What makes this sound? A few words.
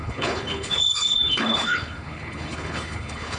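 boiler door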